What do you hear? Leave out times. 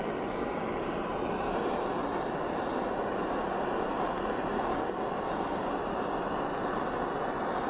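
Handheld butane torch flame hissing steadily as it heats a silver ring to flow wire solder into the seam.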